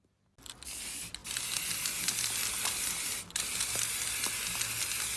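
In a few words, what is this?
spray can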